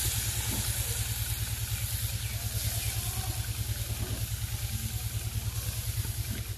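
Marinated fish pieces sizzling on the hot grate of a clay tandoor over glowing charcoal: a steady hiss that starts just after a piece is laid down and cuts off suddenly near the end. A steady low throb runs underneath.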